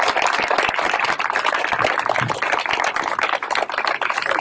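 A small crowd applauding, a steady run of dense hand-clapping.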